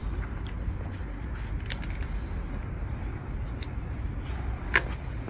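Radish greens rustling and stems snapping as leaves are picked by hand, in a string of small clicks over a low steady rumble. A sharper click about five seconds in is the loudest sound.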